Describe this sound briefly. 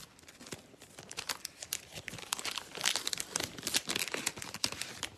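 A Megacracks trading-card pack wrapper being torn open and handled.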